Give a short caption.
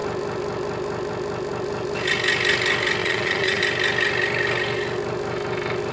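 Hegner Multicut 2S scroll saw running steadily, its reciprocating blade cutting a small piece of wood.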